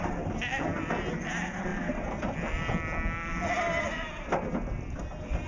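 Sheep bleating, several calls in a row, some of them long and wavering, with a few short knocks in between.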